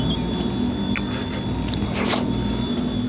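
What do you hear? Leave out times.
Close-up eating sounds of a man eating rice and meat with his fingers: chewing with a few short, sharp wet mouth clicks and smacks.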